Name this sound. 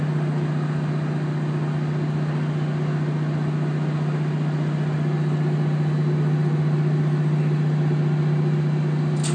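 boat engine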